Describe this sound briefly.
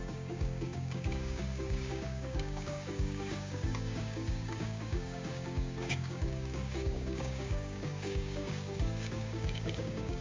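Brinjal moju frying in oil in a pot over a wood fire: a steady sizzle, with a metal slotted spatula stirring and scraping through the eggplant, onions and chillies and now and then clicking against the pot.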